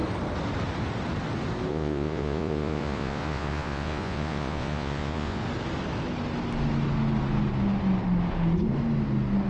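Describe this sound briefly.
Mercedes-AMG SLS naturally aspirated 6.2-litre V8 driving on the road through a sport exhaust with the rear silencer section removed, its note mixed with a strong rush of wind and road noise.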